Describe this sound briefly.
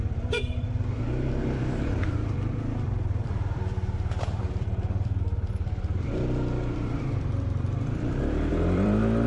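Motorcycle engine running under changing throttle.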